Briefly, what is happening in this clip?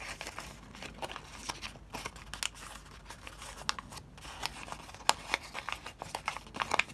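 Origami paper crinkling and crackling as fingers fold, press and shape its many thick layered folds, with irregular sharp crackles throughout.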